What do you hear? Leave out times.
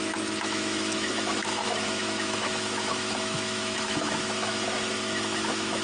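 Chicago Electric 90-amp flux-core wire welder laying short welds on mild steel bar.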